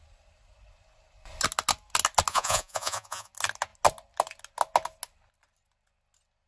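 Plastic toy squeaky hammer cracking and snapping under a car tyre: a rapid run of sharp cracks starting about a second in and stopping a couple of seconds before the end.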